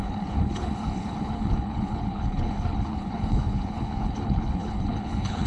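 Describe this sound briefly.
Steady hum of a boat motor over a low rumble.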